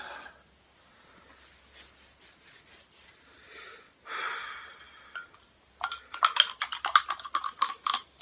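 A couple of heavy breaths, then from about two-thirds of the way in a quick run of sharp clinks: a metal spoon striking the inside of a drinking glass as a drink is stirred.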